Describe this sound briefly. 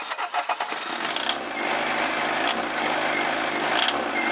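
Peugeot 205 diesel engine being started on ether, with its glow plugs dead.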